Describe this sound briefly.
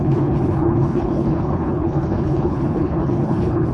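Steady in-flight cabin noise of a Boeing 737 MAX 8, the rush of airflow and its CFM LEAP-1B turbofans running at a constant setting, heard from inside the cabin with an even low hum.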